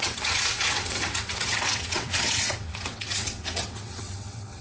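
Quick crinkling and clicking of a small sachet of baking powder being handled and torn open, busiest for the first three seconds and then thinning out.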